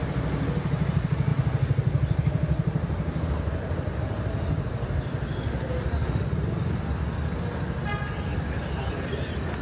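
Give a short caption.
City street ambience of passing car traffic and passers-by's voices.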